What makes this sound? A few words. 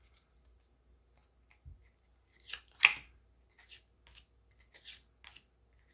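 card pack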